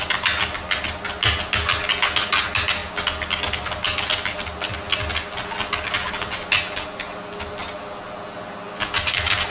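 Typing on a computer keyboard: quick runs of keystroke clicks, thinning out midway, a short lull, then another run of keystrokes near the end.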